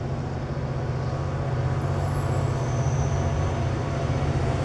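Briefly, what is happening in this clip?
Diesel-electric locomotives, a vintage C-class and X-class leading two SCT units, approach on a freight train. Their low engine drone grows steadily louder.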